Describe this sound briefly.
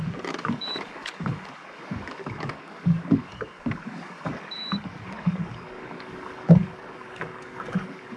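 Small waves lapping and slapping against the hull of a small boat, irregular low knocks. A few short, high beeps come through now and then.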